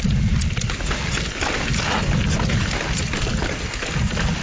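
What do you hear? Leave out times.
Mountain bike riding down a rough, rocky trail: a heavy low rumble of tyres and wind, with frequent clatters and knocks from tyres striking rock and the bike rattling.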